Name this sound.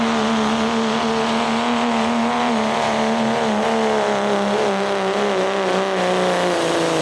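diesel truck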